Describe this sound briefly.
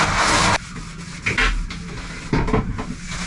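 Wet-and-dry vacuum running steadily with a whining hum as its nozzle is worked over the bilge floor.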